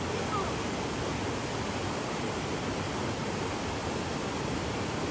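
Steady rushing of a mountain stream's white water.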